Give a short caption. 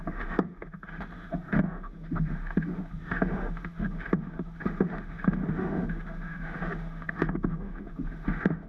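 Water slapping and sloshing against the nose of a stand-up paddleboard right at a board-mounted camera, a dense, irregular run of small splashes without let-up.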